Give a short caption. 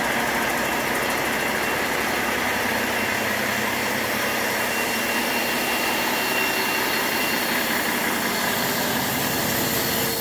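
Cummins ISX15 inline six-cylinder diesel engine idling steadily on a test stand just after starting, with a faint steady high whine over the engine note.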